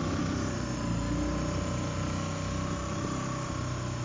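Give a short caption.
Motor engine running at a steady speed.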